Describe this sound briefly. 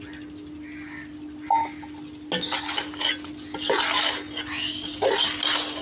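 A perforated metal skimmer stirring and scraping through dry fried crumbles in an aluminium pot. The crumbles are being mixed with freshly poured sugar syrup.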